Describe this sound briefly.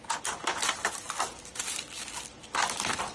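A cardboard box being opened and unpacked by hand: scattered taps, knocks and scrapes of cardboard and of parts set down on a table.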